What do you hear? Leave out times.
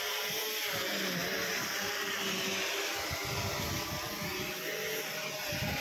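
A motor running steadily, a whir with several held tones over an even haze.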